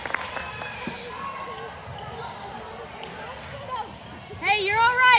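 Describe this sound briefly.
Youth volleyball game in a gym: girls' voices calling and chattering over scattered ball hits and thuds on the court.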